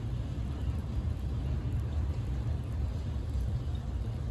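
KTMB Class 26 diesel-electric locomotive's engine running, heard from a distance as a steady low rumble.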